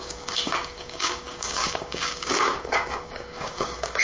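Cardboard blind-box packaging for a Funko Mystery Mini being handled and opened by hand: a run of short, irregular crinkles and rustles.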